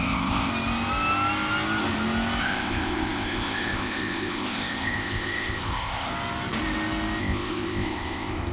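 Ford Mustang race car's V8 heard from inside the cockpit under hard acceleration, the engine note climbing steadily, with a gear change about six and a half seconds in, over steady road and wind noise.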